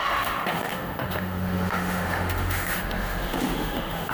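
Plastic lid of a large whey protein tub being twisted off and set down on the tabletop, then a hand rummaging inside the tub for the scoop: a series of sharp plastic clicks and knocks.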